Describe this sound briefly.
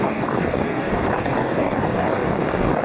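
Wind rushing over the microphone of a camera carried by a moving inline skater, mixed with the rolling of inline skate wheels on asphalt, with scattered small clicks.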